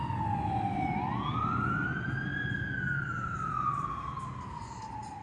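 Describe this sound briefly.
Fire engine siren sounding a slow wail.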